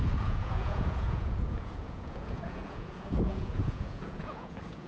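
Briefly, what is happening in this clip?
Wind buffeting the microphone of a walking action camera as a low, uneven rumble, over the ambience of a narrow city street with faint passing voices.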